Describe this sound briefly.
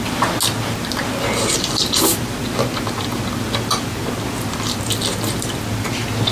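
A person chewing sauce-coated lobster meat close to the mic, with wet mouth clicks and smacks scattered through and a few sharper clicks.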